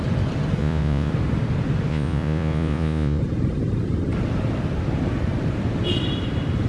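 Steady low rumble of wind on the microphone, with a short high squeak about six seconds in.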